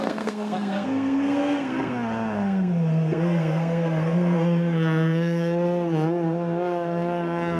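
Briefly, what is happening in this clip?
Citroen Saxo VTS hillclimb race car's four-cylinder engine pulling hard at high revs as it climbs. The pitch rises through each gear and drops at every shift or lift for a bend, over several separate passes.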